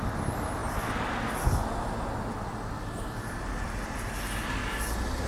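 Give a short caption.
Street traffic.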